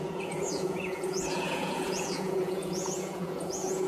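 Russian honey bees from a freshly installed package buzzing around the open hive: a steady hum. A bird sings short repeated chirps over it, about one every half second.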